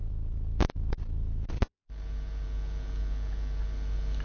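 Steady electrical mains hum on the recording, with a few sharp clicks in the first two seconds and a brief cut-out of the sound just before two seconds in.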